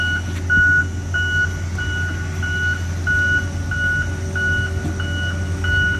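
Log skidder's backup alarm beeping steadily, about one and a half beeps a second, over the low running of its diesel engine as it reverses, dragging a stuck pickup truck out of the mud.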